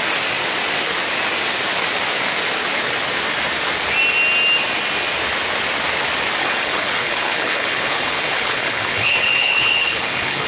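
Steady hiss of rain falling in the forest. A short, high call sounds twice, about five seconds apart.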